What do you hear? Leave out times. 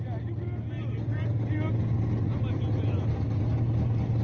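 Dodge Charger R/T 5.7 L Hemi V8s idling at a drag-strip start line.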